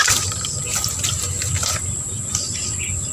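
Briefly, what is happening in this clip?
Dry bamboo leaves and twigs crackling and rustling as someone moves through a bamboo clump, with scattered sharp snaps and knocks.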